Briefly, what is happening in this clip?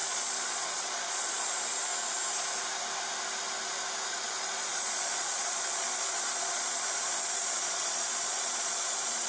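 CNC router spindle running at high speed while an end mill cuts a clear plastic block. It makes a steady, even, high-pitched whine, mixed with the rush of a dust-extraction vacuum.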